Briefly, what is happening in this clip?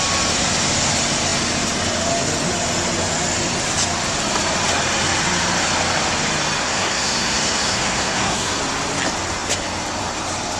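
Steady running noise inside the cabin of a Chevrolet Malibu, an even hum and hiss, with a few light clicks.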